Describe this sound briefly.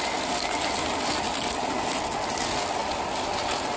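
The electric motor and gears of a 1/10-scale Bronco RC crawler whirring as it drives over dry leaf litter, growing louder as it approaches.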